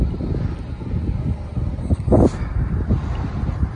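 Wind buffeting the phone's microphone outdoors, a low uneven rumble, with a brief breathy voice sound about two and a half seconds in.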